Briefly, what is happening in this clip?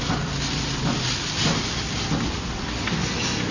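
Steady low hum of an idling engine, with scattered faint voices and clatter of a busy street market.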